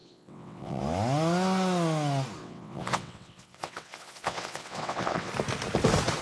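A Eurasian lynx call, one drawn-out cry that rises and then falls in pitch over about a second and a half. It is followed by several seconds of dense crackling and crunching that stops abruptly near the end.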